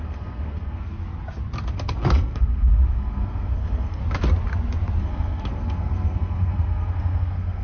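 RV refrigerator and freezer doors being handled and shut, giving a few sharp knocks and latch clicks, the loudest about two seconds in, over a steady low hum.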